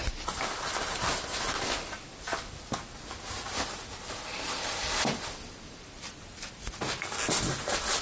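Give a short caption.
Kittens scuffling in torn kitchen roll on carpet.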